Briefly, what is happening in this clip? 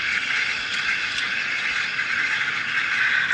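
Gaggia Classic Pro's steam wand hissing steadily into milk in a stainless steel pitcher as the milk is steamed.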